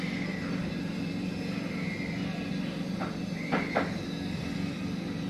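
Steady low hum, with a few sharp clicks around three to four seconds in and short high chirps now and then.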